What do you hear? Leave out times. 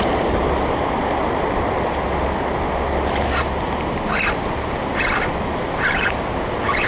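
River rapids rushing steadily over rocks.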